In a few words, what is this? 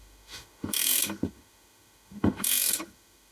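ratchet spanner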